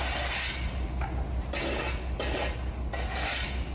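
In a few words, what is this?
garbage truck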